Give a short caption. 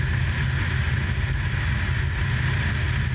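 Loud, steady engine and propeller drone heard from aboard the aircraft carrying the camera.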